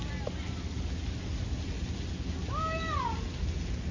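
Outdoor water-play ambience: steady noise of running and splashing water with a constant low rumble, and a child's high, drawn-out voice rising and falling about three seconds in.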